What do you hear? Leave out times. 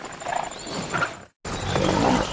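A pride of lions growling while attacking a buffalo.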